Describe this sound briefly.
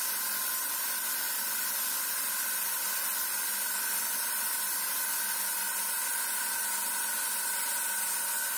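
Thread-rolling machine running: a steady mechanical hiss with a constant whine that does not change.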